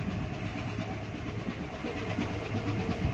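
A ship's diesel engine running steadily, a continuous low hum under a wash of mechanical noise.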